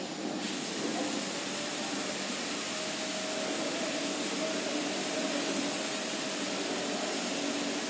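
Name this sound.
background noise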